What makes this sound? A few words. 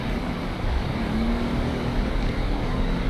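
rain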